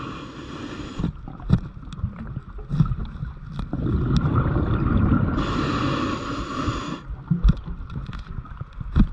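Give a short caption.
Scuba diver breathing underwater through a regulator.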